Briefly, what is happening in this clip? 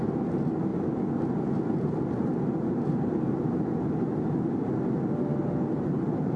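Steady cabin noise of an airliner in flight: an even rush of air and engine noise, strongest in the low-middle range, that does not change.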